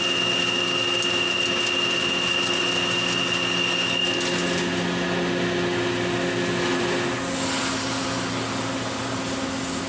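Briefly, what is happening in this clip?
Kitamura Bridgecenter-10 double column machining center running a cut behind its enclosure window, with coolant spraying against the glass.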